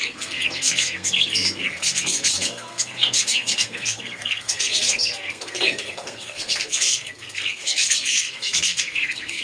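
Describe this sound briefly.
A flock of budgerigars chattering continuously, a dense stream of short, rapid chirps and squawks.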